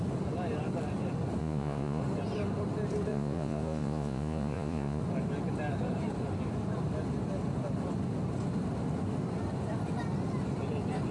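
Steady rumble of airliner cabin noise on final approach, the engines and the airflow over the extended flaps, with faint voices under it.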